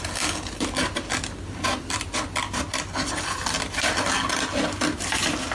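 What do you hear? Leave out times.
Scissors cutting through paper with tissue-paper squares glued to it: a run of short, irregular snips with the paper rustling in between.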